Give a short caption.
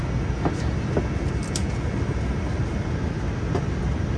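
Steady low rumble of a Boeing 787-9 airliner in flight, heard from inside the aircraft: airflow and engine noise at an even level, with a few faint clicks.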